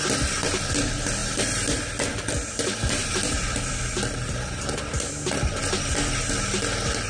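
A CD mounted on a fidget spinner being flicked by hand to spin it fast: sharp, irregular clicks of fingers striking the disc, about two to three a second.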